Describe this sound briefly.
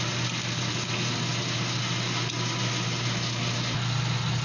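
Motorized, chain-driven sugarcane juice press running with a steady hum as cane stalks are fed into its rollers to be crushed.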